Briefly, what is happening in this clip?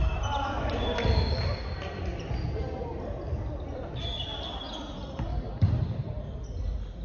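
Indoor volleyball play: the ball being struck and hitting the floor again and again, with players' calls and shouts in the gym.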